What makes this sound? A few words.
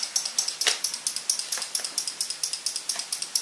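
relay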